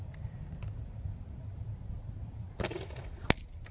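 ASG Urban Sniper spring-powered bolt-action airsoft rifle, upgraded to about 3 joules, firing a shot: a brief rustling burst, then a single sharp crack near the end.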